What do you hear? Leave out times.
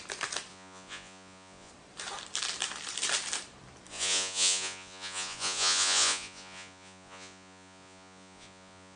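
Thin clear plastic protective foil being peeled off a device and crinkled in the hands. It comes in irregular crackling bursts.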